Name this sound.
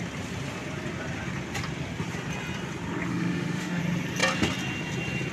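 street traffic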